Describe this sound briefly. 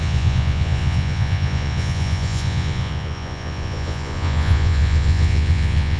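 Diesel freight locomotive running under load as it pulls a cut of freight cars through a yard, a steady, heavy, pulsing engine drone with a few sharp clanks along the way.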